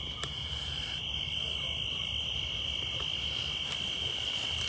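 Crickets chirping: a steady, unbroken high trill.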